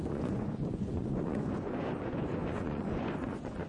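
Wind buffeting the camera's microphone: a loud, rough, continuous rumble.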